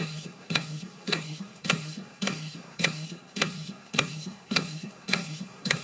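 AIM 1500 CNC piston ring coiling machine running, coiling wire into rings. It makes a sharp metallic click a little under twice a second, each followed by a short rattle, over a steady low hum.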